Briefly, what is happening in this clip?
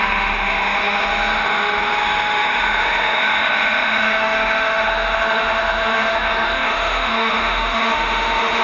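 Racing kart engine running hard, recorded on board while lapping.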